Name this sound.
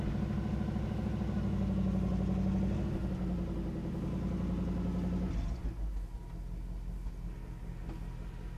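truck engine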